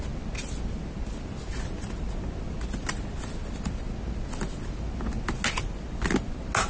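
Oracle cards being handled by hand: scattered light clicks and taps of card against card as they are picked up and laid on a pile, with one sharper tap near the end.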